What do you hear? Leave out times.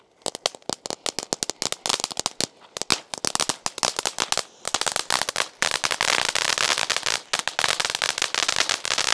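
Black Cat firework fountain crackling: a dense, rapid crackle of many small pops from its crackling stars.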